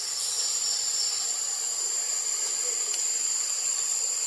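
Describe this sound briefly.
Steady high-pitched insect drone.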